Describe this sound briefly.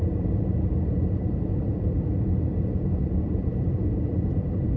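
Steady cabin noise of an Airbus A321 in flight: the drone of its CFM56 turbofans and the rush of air along the fuselage.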